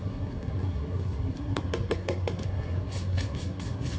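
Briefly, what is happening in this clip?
Baking soda being scraped and rubbed into pile carpet with a small plastic tool.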